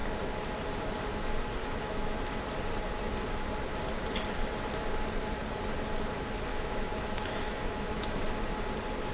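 Computer mouse clicking irregularly: short, light clicks, several in quick succession at times, over a steady background hiss with a faint hum.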